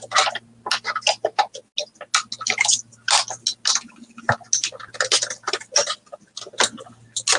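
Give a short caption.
Small hand-cranked die-cutting machine being cranked.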